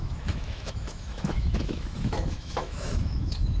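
Brick trowel tapping a freshly laid clay brick down into its mortar bed: a string of light, irregular knocks over a steady low rumble.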